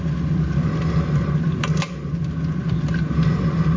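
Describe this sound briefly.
A steady low mechanical hum.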